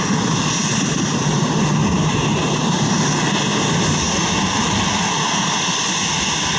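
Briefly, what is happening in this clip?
Boeing 737-800's CFM56-7B turbofan engines at taxi power as the airliner taxis close by.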